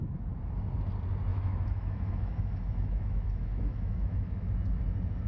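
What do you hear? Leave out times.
CSX diesel locomotives rumbling steadily in the rail yard.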